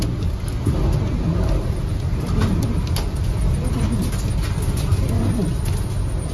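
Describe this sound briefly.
Strong tornado winds blowing on the microphone of handheld phone footage. The sound starts as a steady rushing noise.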